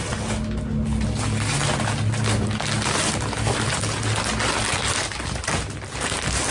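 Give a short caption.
Grey plastic poly mailer bag crinkling and rustling with irregular crackles as it is picked at and pulled open by hand.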